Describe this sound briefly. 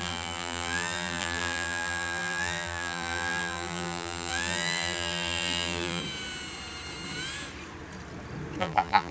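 Electric motor and propeller of an 800 mm H-King Hawker Tempest RC warbird whining as the plane taxis, the whine rising and falling in pitch with the throttle over a steady high whistle.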